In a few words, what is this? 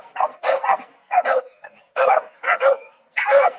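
dog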